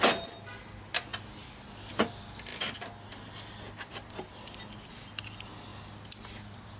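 Scattered metal clinks and taps as steel washers, flange nuts and a long bolt are picked up and handled on a Jeep's painted steel fender, while a third 3/8-inch washer is stacked behind an idler pulley as a spacer. A low steady hum runs underneath.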